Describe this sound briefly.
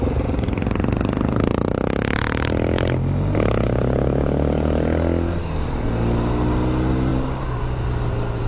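Motorcycle engine revving.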